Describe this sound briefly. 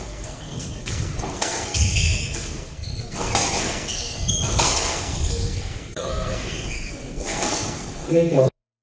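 Squash rally: the ball is struck by racquets and knocks against the walls and glass of a court, echoing in the hall.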